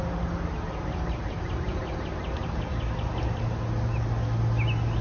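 Outdoor ambience: a faint, rapid run of high ticks in the first half, then a few short bird chirps near the end, over a low steady hum that comes in about halfway through.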